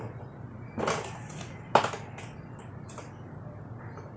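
A Brompton folding bike clicking and clacking as it is handled, with a few separate short knocks and the sharpest click about two seconds in.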